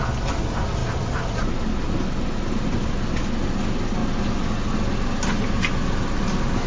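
A steady low rumble with a few sharp clinks of a metal ladle against the pot and bowls, two of them about five and five and a half seconds in.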